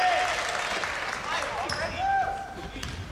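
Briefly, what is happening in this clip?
Basketball dribbled on a hardwood gym floor during play, mixed with shouts from players and spectators.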